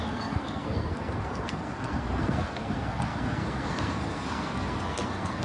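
Steady low rumble of road traffic on a street, with a few faint clicks.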